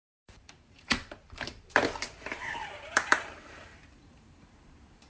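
A run of sharp clicks and knocks with some rustling between them, the loudest about a second in, twice near two seconds in and twice just after three seconds in; after that only a faint background hiss.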